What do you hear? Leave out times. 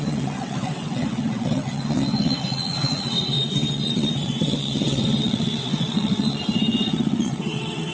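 Many motorcycle and scooter engines running together as a procession of bikes rides past, a steady dense drone.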